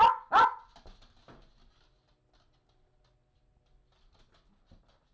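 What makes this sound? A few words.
dog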